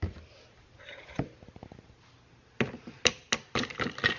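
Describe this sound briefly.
Ice cubes clinking in a glass mason jar of iced coffee, with scattered taps and knocks as a creamer carton is tipped and poured.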